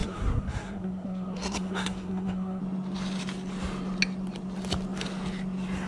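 Carving knife slicing thin shavings from a wooden figure: soft, irregular scraping cuts with a few light clicks, over a steady low hum.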